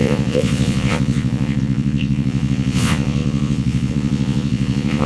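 Small single-cylinder engine idling with a rapid, even chug. Faint drips and clicks of water sound over it.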